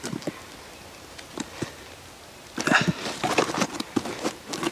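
Hands handling a cord-laced bark tube, with short scrapes, creaks and crackles of the bark. A few come at the start, then a dense run of crackling from about three seconds in.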